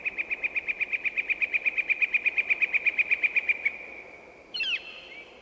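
Bird calling outdoors: a rapid, even train of identical high notes, about ten a second, that stops about four seconds in, followed by two short chirping calls that sweep down in pitch.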